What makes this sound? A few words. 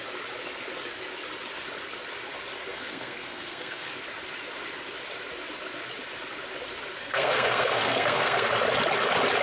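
stream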